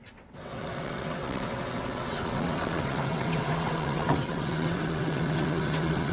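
A fishing boat's engine running steadily under way, with a constant low hum and rushing wind and water noise that cut in abruptly about half a second in.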